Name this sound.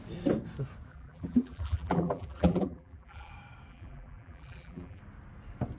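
ratchet strap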